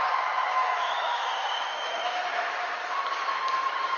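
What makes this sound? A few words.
crowd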